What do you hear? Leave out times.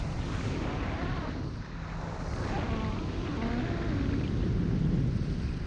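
Wind buffeting an action camera's microphone in tandem paragliding flight, a loud, steady low rumble.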